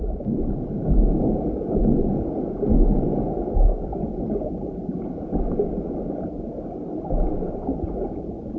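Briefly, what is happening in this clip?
Muffled underwater sound picked up by a GoPro inside its waterproof housing: a low, churning wash of moving water with dull low thumps now and then.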